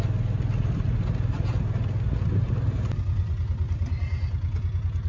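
Utility vehicle's engine running at a steady low idle, its hum settling into an even, quick pulsing beat about halfway through.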